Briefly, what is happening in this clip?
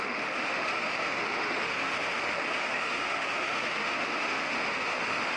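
KTM 1050 Adventure's V-twin engine running as the bike is ridden. Its pitch drifts slowly up and down with the throttle, under a steady rush of wind and road noise.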